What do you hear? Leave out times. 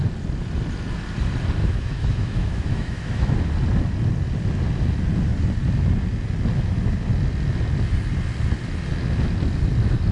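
Wind rumbling on the microphone of a moving vehicle, over road and passing traffic noise.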